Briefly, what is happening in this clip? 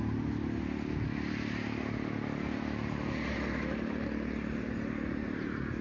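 Street traffic.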